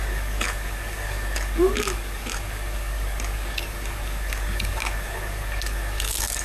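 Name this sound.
chewing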